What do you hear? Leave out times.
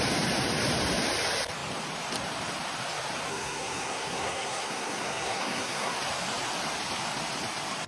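Waterfall rushing: a loud, steady wash of falling water.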